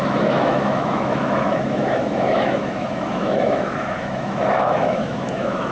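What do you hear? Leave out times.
Police helicopter flying by.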